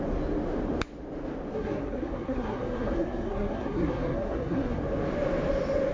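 Inside a metro train car: the steady rumble and hum of the running train. About a second in there is a sharp click, after which the noise drops and then slowly builds again.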